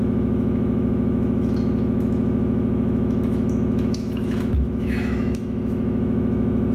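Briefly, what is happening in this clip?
A person drinking water from a plastic bottle, gulping to wash down pills.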